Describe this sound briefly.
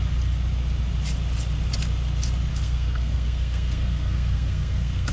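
An engine idling with a steady low drone, under scattered rustles and light clatter of trash and debris being picked up from a truck cab floor.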